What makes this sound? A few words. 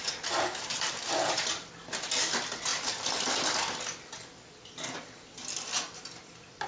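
foil and utensils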